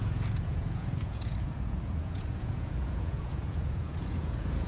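Steady low rumble of outdoor street background noise, with a few faint clicks scattered through it.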